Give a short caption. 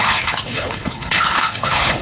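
Tools striking and smashing the lid of a grave.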